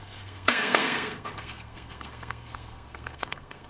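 Salt poured from a pouch into a plastic bucket onto a turkey: a sudden rush of falling grains about a second in that fades over about a second, followed by a few faint ticks.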